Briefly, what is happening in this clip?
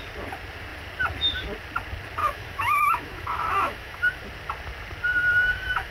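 A week-old mastiff puppy squeaking and whimpering: a string of short high squeaks, some rising or falling in pitch.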